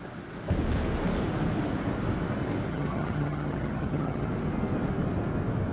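Thunder over rain: a sudden loud burst of thunder about half a second in, then continuous rumbling over the steady hiss of rain.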